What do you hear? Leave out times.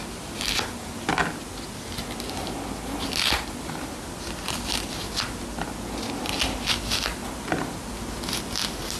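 Lemon peel being torn and snapped off a whole lemon by hand, piece by piece: irregular crisp snaps and tearing clicks, sometimes several in a quick run, heard up close.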